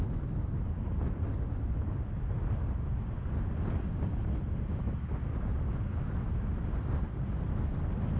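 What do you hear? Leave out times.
Car driving at freeway speed: a steady rumble of tyres on the road with wind noise.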